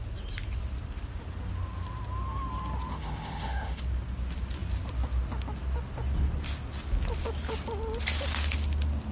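Domestic hens clucking: a drawn-out wavering call a couple of seconds in, then a quick run of short clucks near the end, with a sharp click among them and a low rumble underneath.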